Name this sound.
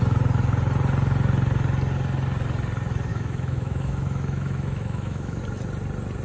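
engine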